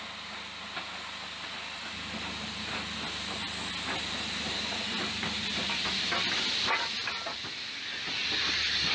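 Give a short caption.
Steam locomotive at a station platform, hissing steam steadily.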